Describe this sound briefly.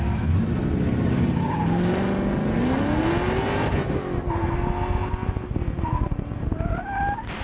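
Drift car driven hard.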